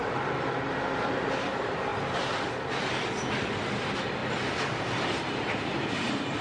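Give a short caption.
Freight train of grain hopper wagons passing close by: continuous rumble and rattle of the wagons' wheels on the rails.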